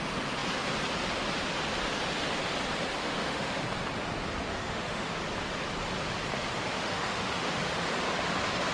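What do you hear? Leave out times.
Rushing water of a mountain creek tumbling over rocks, a steady rush.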